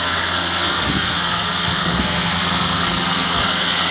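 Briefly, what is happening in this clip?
Fire department brush truck's engine idling steadily.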